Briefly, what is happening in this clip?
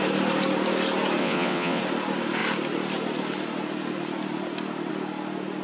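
A motorbike engine passing by.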